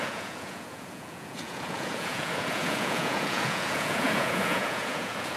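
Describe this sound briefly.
Ocean surf: waves breaking and washing in.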